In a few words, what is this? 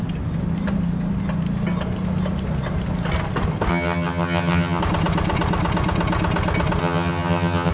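diesel engine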